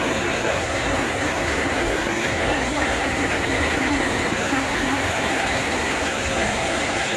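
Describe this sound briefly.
Band sawmill running steadily, its motor and band blade turning with no cut being made.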